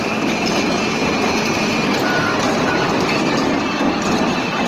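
Spinning amusement ride running: the domed cars' wheels rumble and clatter steadily over the rotating platform's track, with scattered clanks and a faint steady high whine.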